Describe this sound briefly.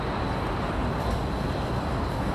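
City street traffic: a car passing close by over a steady rumble of traffic.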